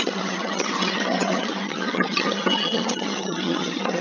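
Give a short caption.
Typing on a computer keyboard: light key clicks at an irregular pace over a steady background hiss.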